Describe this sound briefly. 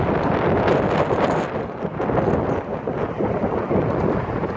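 Wind buffeting the microphone: a loud, rough rushing noise that swells and dips briefly a few times.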